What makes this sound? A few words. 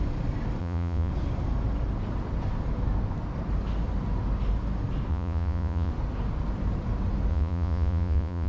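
road traffic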